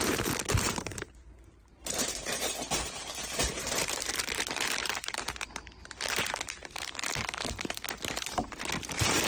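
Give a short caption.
Plastic candy packets crinkling and rustling as they are handled and packed into a cardboard box, in stretches with short pauses.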